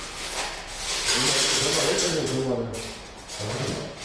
berlin, ohlauer str., waschsalon - laundry ambience
Berlin Ohlauer Str, Wachsalon / laundry morning ambience, technicians testing cash machine
(Zoom H2)